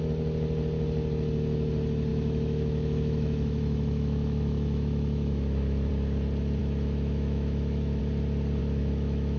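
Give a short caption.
Nissan 350Z's 3.5-litre V6 running through an Invidia Gemini cat-back exhaust with Berk catalytic converters, idling steadily just after being started.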